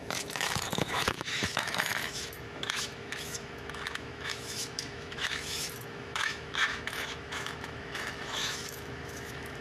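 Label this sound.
coins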